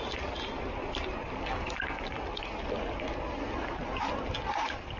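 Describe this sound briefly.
Polygon Xtrada 5 mountain bike rolling down a concrete lane.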